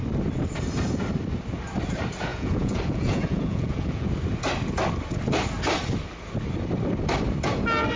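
Passenger train running slowly through a station, heard from the open coach door: a steady rumble of wheels on rails, with a run of sharp clicks in the second half and a brief higher-pitched tone near the end.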